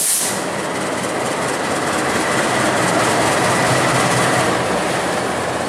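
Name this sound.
locomotive engine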